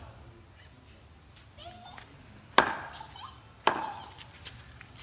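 Two sharp knocks about a second apart, around two and a half and three and a half seconds in, from a cricket bat and ball being played. A faint steady low hum runs underneath.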